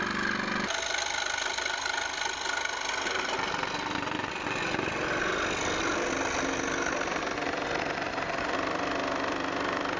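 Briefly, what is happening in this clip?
Scroll saw running, its fine blade going up and down through a walnut board as a cutting-board shape is cut out.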